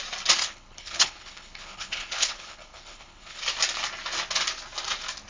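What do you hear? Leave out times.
Sheets of paper, letters and envelopes rustling and crackling as they are picked up, flipped through and sorted by hand, in short irregular bursts.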